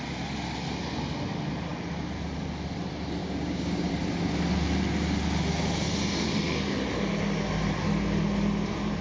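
Street traffic: a pickup truck and then a city bus drive past close by, with steady engine tones and tyre noise. It gets louder from about the middle as the bus passes.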